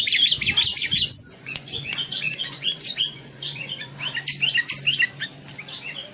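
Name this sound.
bulbul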